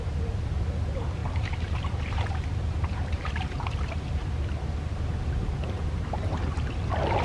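Light splashing of hands moving in shallow river water as a carp is released, over a steady low rumble. Near the end a louder rush of water pouring and dripping off a mesh fish sling as it is lifted out of the river.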